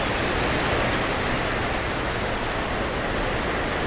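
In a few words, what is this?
water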